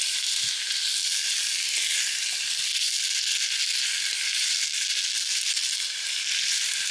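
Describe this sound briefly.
Chopped tomatoes and sliced meat sizzling in two cast-iron skillets over campfire embers: a steady high hiss with scattered sharp crackles, and a wooden spoon stirring in the pan.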